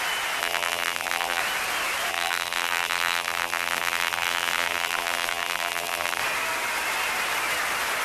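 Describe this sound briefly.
Large concert audience applauding steadily, with short high whistles scattered through the clapping.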